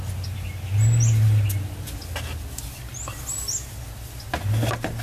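Plastic timing cover handled and fitted over the timing belt, with scattered light clicks and knocks that bunch up near the end. Small birds chirp now and then in the background, and a low hum swells twice, loudest about a second in.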